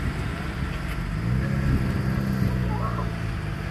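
A car engine running at low, steady revs, swelling louder for about a second and a half in the middle.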